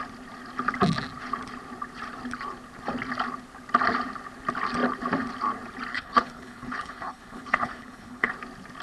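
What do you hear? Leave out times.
An ocean ski paddled on choppy sea: the blades splash in and out with each stroke and water washes along the hull, as a run of irregular short splashes and knocks over a steady hum.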